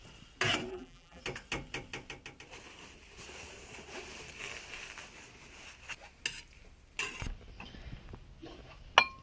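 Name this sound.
tongs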